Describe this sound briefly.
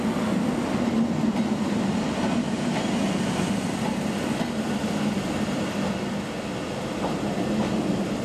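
A pair of Class 90 electric locomotives running slowly past.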